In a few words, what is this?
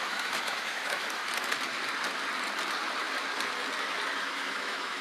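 model train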